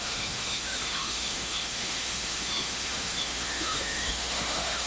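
Sea washing against a rocky shoreline, with many seabirds giving short, scattered calls throughout. A steady low hum runs underneath.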